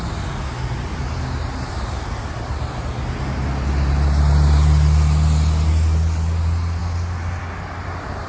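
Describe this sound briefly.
Distant Atlas V rocket launch rumble.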